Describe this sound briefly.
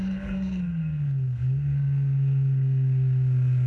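Xenon racing car's engine heard from the cockpit at racing speed, its note climbing as the car accelerates and dropping sharply under braking into corners several times.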